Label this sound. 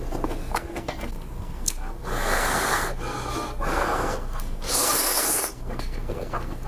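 noodle slurping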